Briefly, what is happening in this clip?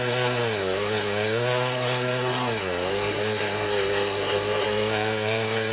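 Vintage Husqvarna 2100-series two-stroke chainsaw cutting through a large log at high revs. The engine pitch repeatedly sags and recovers as the chain bites into the wood.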